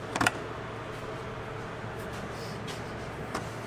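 Steady low mechanical hum with a few light clicks and knocks of hands handling parts in an engine bay, two of them about half a second in and one near the end.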